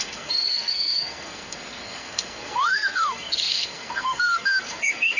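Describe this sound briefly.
White-rumped shama (murai batu) singing loud, varied phrases of whistles, pitch glides and rapid trills, in runs with short pauses between them, over a steady hiss of rain.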